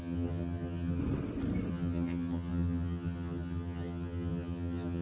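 Low, steady drone of idling engines from a docked roll-on/roll-off ferry and the vehicles waiting on its car deck, holding one low hum throughout.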